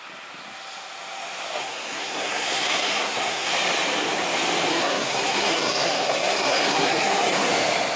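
Tobu 500 series "Revaty" electric limited-express train passing close by on the rails: its running noise builds as it approaches, is loudest while the cars go past, and starts to fade near the end.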